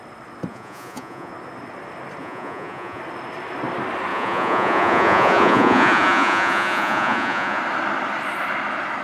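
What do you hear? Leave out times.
Road traffic.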